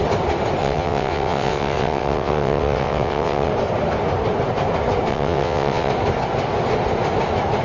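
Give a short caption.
Vintage R7A subway car running at speed, heard from inside the car: a steady loud rumble with the clickety-clack of wheels over rail joints and the pounding of flat wheels.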